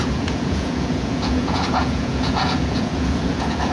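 Pen writing on paper: a string of short scratching strokes as words are written by hand, over a faint steady low hum.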